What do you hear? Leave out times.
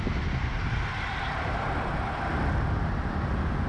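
City traffic and road noise heard from a moving car.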